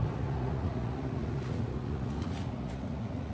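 Steady low hum of running forced-air furnace and air-handling equipment, with a few faint clicks about one and a half to two and a half seconds in.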